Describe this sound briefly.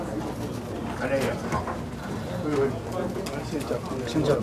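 Indistinct chatter of several people talking at once, none clearly, with scattered light clicks and knocks from people moving about.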